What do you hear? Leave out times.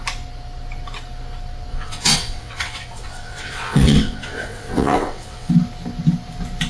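Scattered clicks, taps and knocks of a plastic RC bulldozer model being handled and its battery cover taken off.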